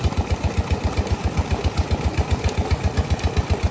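Petter diesel tubewell engine running steadily with even low thumps, about six a second, under the rush of water gushing from the outlet pipe into the tank.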